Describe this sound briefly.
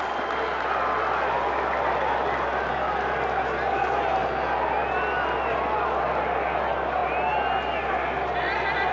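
Ballpark crowd noise: a steady murmur of many fans with some clapping and a few scattered shouts.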